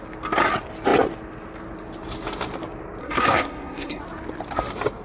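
Four short, sharp scraping knocks at uneven intervals, about half a second to two seconds apart, over a faint steady hum.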